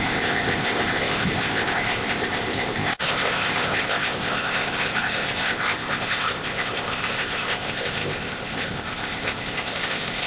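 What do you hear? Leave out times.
Plastic granulator running steadily while red plastic taillight scrap is fed into its hopper, the motor's steady noise mixed with a constant clatter of pieces being chopped.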